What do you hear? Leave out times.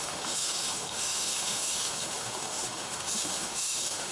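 A creek running steadily over and under rocks, an even rush of water.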